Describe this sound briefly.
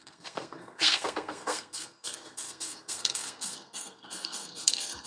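Army Painter Fur Brown aerosol primer can being shaken, its mixing ball rattling rapidly, with short hissing bursts of spray.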